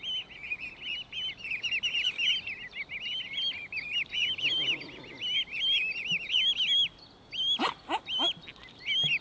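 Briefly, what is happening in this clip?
Mute swan cygnets, about 20 days old, cheeping without a break in a dense chorus of short, high peeps.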